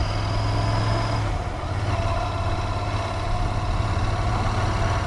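Royal Enfield Continental GT650's 648 cc parallel-twin engine running steadily as the motorcycle is ridden along a road, with a strong low drone. The engine note eases slightly just under one and a half seconds in.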